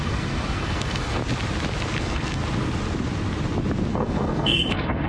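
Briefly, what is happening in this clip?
Steady wind rushing over the microphone of a Royal Enfield Classic 350 motorcycle ridden on a wet road.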